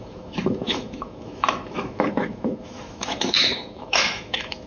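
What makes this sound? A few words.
battery cover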